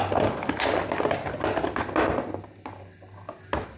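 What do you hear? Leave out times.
Thin clear plastic blister tray crinkling and clicking as an action figure is pulled free of it.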